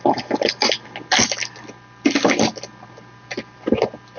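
Stacked trading-card packs and a small cardboard box handled and set down on a table: a scattering of faint taps and rustles.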